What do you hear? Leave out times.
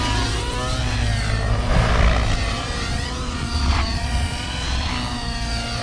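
Align T-Rex 700N nitro RC helicopter flying 3D aerobatics: its glow engine and rotor make a high-pitched whine that sweeps up and down again and again as the helicopter flips and turns.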